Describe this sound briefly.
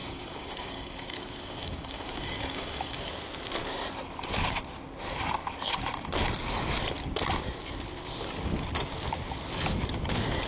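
BMX bike rolling over pavement: a steady tyre rumble with wind on the microphone, broken by scattered sharp knocks and rattles from the bike going over bumps and joints.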